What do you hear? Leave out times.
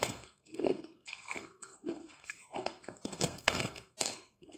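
Biting and crunching into a frosted disc of green-tinted ice held at the mouth.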